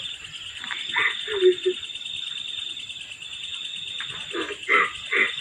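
Crickets trilling steadily, with a few short, faint voice sounds in between.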